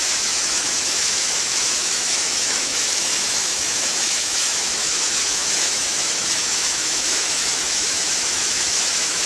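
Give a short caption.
Water sheeting off the rim of a large stone fountain basin and splashing into the pool below: a loud, steady rush that does not change.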